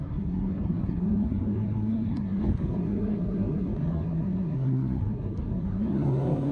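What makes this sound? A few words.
car engine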